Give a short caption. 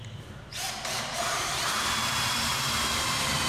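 Cordless drill boring into steel framing.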